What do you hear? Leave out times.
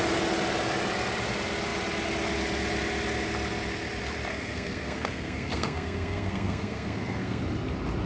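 2019 Toyota Corolla LE's four-cylinder engine idling steadily with the hood open.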